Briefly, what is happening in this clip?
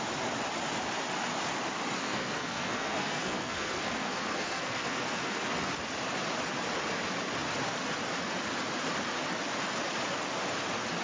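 Fast, turbulent river water rushing and churning past a stone embankment: a loud, steady rush of white water.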